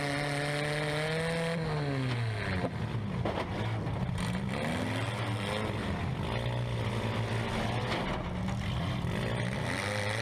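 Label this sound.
car engine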